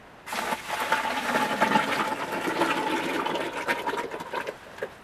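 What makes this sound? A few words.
pouring slurry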